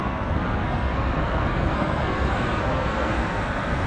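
Steady rumble of road traffic crossing highway overpasses.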